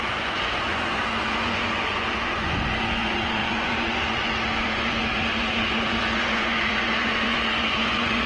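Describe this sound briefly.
Airbus A340-300's four CFM56-5C turbofans running at taxi power: a steady jet rush and whine.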